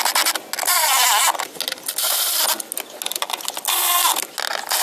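Milwaukee cordless power tool running in short spurts, driving in the steering column's mounting bolts, with mechanical clicking between the runs.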